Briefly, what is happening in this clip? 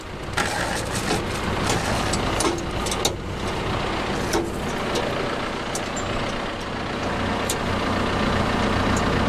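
Large diesel tractor engine idling steadily, with a few small clicks and knocks over it.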